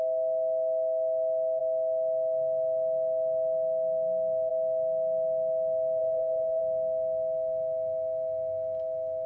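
Two metal tone tubes of a Pythagorean tone generator ringing together as a pure, steady two-note chord, easing off slightly near the end.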